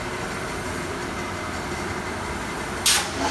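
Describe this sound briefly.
Amada Pega 357 CNC turret punch press powered up and running with a steady low mechanical hum.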